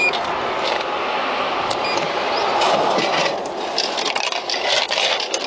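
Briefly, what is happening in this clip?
Steady rushing noise like passing road traffic.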